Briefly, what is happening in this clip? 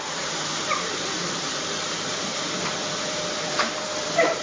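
Vacuum cleaner running steadily with a constant whine, while a Border Collie puppy barks at it in short bursts.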